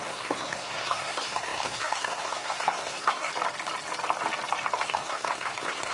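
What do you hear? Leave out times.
Breaded oysters deep-frying in a pot of hot oil.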